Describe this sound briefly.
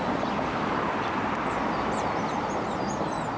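Dogs whining at a closed door, begging for meat they have smelled inside.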